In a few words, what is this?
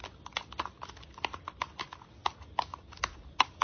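clicking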